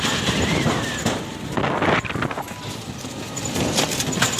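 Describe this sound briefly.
Wind buffeting the microphone over the rumble and knocking rattles of a battery e-rickshaw (toto) jolting along a rough dirt and concrete road.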